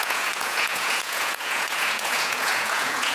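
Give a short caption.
Audience applauding after a spoken-word performance.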